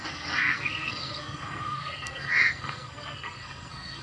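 Two short bird calls about two seconds apart, faint against a quiet outdoor background.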